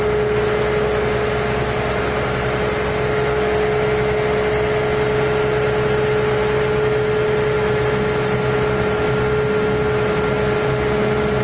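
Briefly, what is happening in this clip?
Cummins ISC diesel engine of a Kenworth T300 bucket truck running steadily while its hydraulics work the Hi-Ranger boom, with a steady whine over the engine sound.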